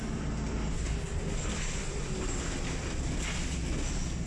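VDL Wright Pulsar Gemini double-decker bus engine and blown exhaust running under way, a loud steady low drone heard from inside the upper deck, with some higher rattling partway through.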